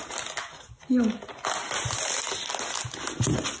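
Thin protective wrap around a new laptop crinkling as it is handled and pulled, a dense run of crackles from about one and a half seconds in until near the end.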